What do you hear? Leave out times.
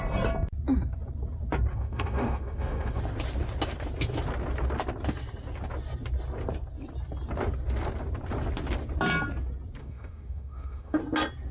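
Occasional knocks and clinks of aluminium basins and a pot lid being handled as food is moved about, over a low steady rumble.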